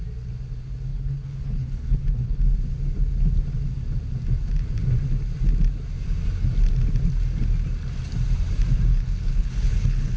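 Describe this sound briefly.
Jeep driving slowly through deep mud, heard from a hood-mounted camera as a steady low rumble of engine and wind buffeting.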